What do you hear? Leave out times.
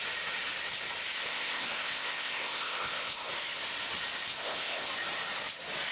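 A GWR 5101 Class large prairie 2-6-2 tank steam locomotive drawing its carriages slowly into the platform and past, with a steady loud hiss of steam and the train rolling on the rails.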